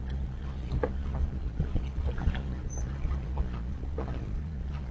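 Small mini fishing boat drifting at sea: a steady low hum under scattered light knocks and water slaps against the hull, with a brief high beep about three seconds in.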